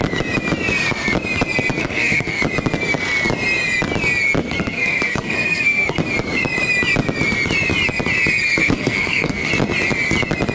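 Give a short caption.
Fireworks display at close range: a dense run of sharp cracks and bangs from launched comets and bursting shells.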